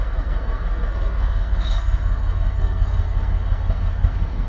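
Train rumbling on the tracks: a steady deep rumble with a rushing noise over it. A brief high squeak comes about two seconds in.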